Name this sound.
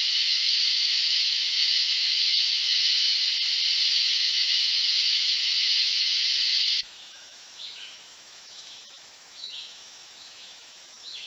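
insect chorus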